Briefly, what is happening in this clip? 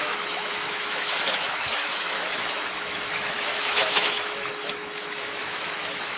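Small lake waves lapping and washing at the shoreline, a steady watery rush with wind, and a faint steady hum underneath.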